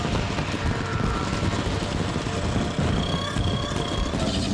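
Professional fireworks display firing: shells bursting and crackling in a rapid, continuous barrage over a low rumble.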